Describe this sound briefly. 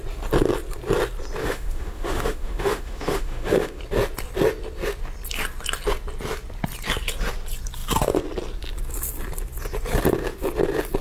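Close-miked chewing and biting of a crunchy, green-powder-coated food.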